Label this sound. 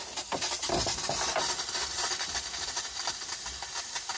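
steam cleaner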